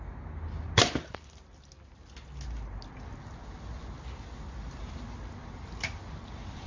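.22 air rifle pellet striking a tin can on the target stand with a sharp crack about half a second in, followed by a lighter knock as the can is knocked down. Another fainter sharp hit about five and a half seconds in.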